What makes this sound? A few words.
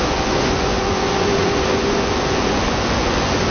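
car wash blower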